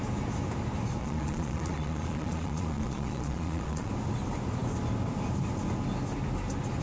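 Steady low drone of the 2009 Ford F-350's 6.4-litre Power Stroke V8 diesel, heard from inside the cab.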